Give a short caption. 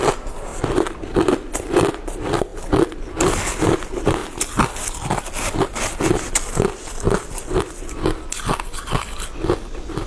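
Crushed sweet ice being bitten and chewed, close to the mouth.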